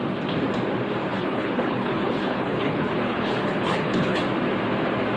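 Steady rushing background noise, even throughout, with a few faint scratchy strokes of chalk on a blackboard.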